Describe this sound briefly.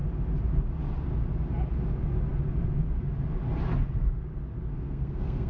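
Steady engine and road rumble inside a moving car's cabin.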